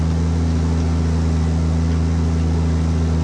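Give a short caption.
Fendt 820 Vario tractor's Deutz six-cylinder diesel engine running steadily.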